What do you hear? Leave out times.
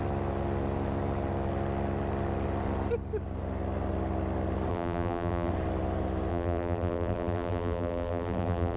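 Paramotor engine and propeller running steadily in flight, heard close up from the harness.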